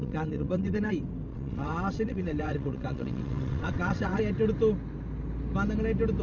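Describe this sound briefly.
People talking inside a moving car, over the steady low rumble of the car's engine and road noise.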